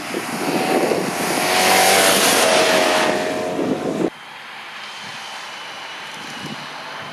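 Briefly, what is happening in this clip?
Race escort vehicles, a police motorcycle and a car, passing along a country road, with wind buffeting the microphone.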